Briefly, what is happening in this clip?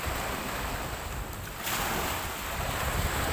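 Small sea waves washing onto the beach, with wind rumbling on the microphone.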